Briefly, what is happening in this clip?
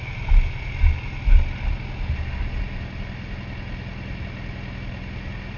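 Motorcycle engine idling steadily.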